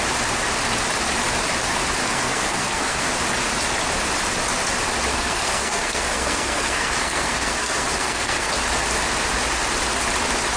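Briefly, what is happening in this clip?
Steady rain falling, with scattered individual drops ticking close by.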